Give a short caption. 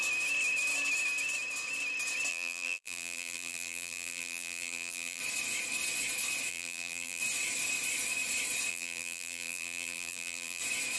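Heavy CNC lathe taking a deep roughing cut in a steel spindle with a carbide insert, running with a steady high-pitched whine that wavers slightly.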